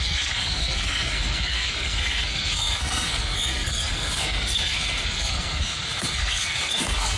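Tropical forest-floor ambience: a steady high hiss over a low rumble, with short high chirps from about two and a half seconds in and a few sharp clicks near the end.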